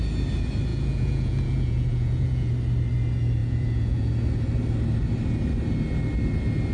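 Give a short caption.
Cabin noise of an MD-88 taxiing on its single running left Pratt & Whitney JT8D turbofan: a steady low rumble with a high engine whine.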